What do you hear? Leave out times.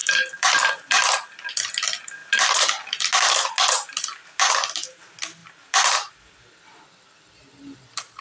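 Glass marbles rolling and clattering down a wavy wooden marble track, rattling round a plastic funnel and clinking as they drop into a plastic toy dump truck. The rattling comes in bursts with short pauses between them.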